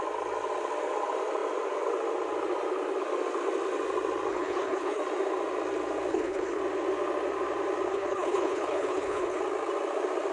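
JCB 3DX backhoe loader's diesel engine running steadily as the machine pushes soil with its front bucket, with a deeper rumble that comes and goes underneath.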